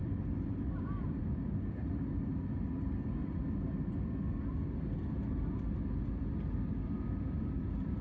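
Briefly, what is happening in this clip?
Steady low rumble of an Airbus A320neo's engines and airflow heard from inside the cabin while taxiing, with faint whines above it.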